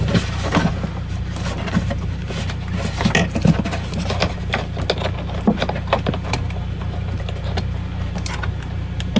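Hands working the HVAC blower motor's wiring plug up behind a semi truck's dash panel: rustling of wires and plastic with scattered small clicks and knocks. A sharp click near the end as the connector snaps into place. A steady low hum runs underneath.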